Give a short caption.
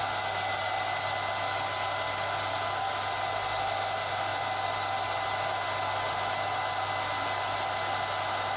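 Handheld hair dryer running steadily: a constant rush of air with a high whine.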